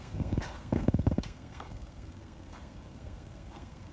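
A few faint clicks and light taps from handling a small spirit hydrometer in its narrow test tube over a shot glass, bunched in the first second and a half, then near silence.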